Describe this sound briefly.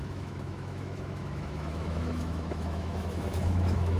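Ford F-250 pickup's engine running at low revs as the truck crawls over a rock step.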